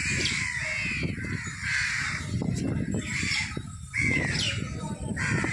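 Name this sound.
crow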